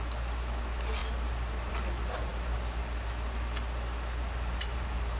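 Eating sounds: chewing and scattered small clicks of a plastic spoon and fork, over a steady low hum.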